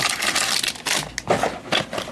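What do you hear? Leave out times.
Plastic wrap and foil card-pack wrappers crinkling and tearing as they are opened by hand.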